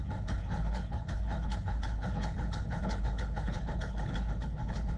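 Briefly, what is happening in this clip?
24-inch-gauge coal-fired Crown 4-4-0 steam locomotive running along the track.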